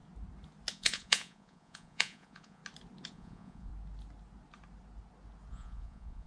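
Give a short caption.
Scattered light clicks and taps of a hex driver and a plastic RC car suspension arm being handled while the arm's play-adjusting screws are backed off.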